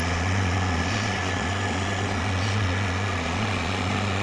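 Can-Am Spyder three-wheeled motorcycle's engine running steadily while riding, a low even hum with road and wind noise.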